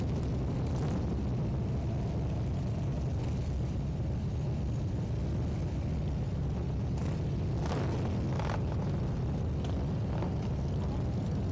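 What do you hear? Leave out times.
Many motorcycle engines running together in a slow-moving column, heard from on one of the bikes as a loud, steady low rumble, with a scattering of short sharp pops.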